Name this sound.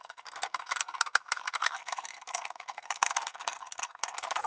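tin snips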